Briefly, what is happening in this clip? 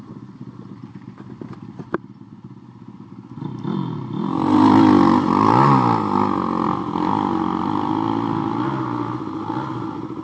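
Pit bike engines running on a dirt trail.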